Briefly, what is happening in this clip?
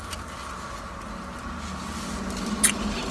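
Someone eating fries and wings out of a foam takeout box: scattered chewing, small clicks and taps of food and container, over a low steady hum in a car's cabin.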